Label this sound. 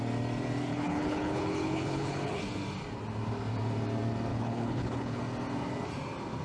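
car engine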